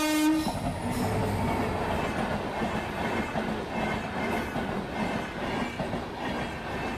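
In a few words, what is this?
train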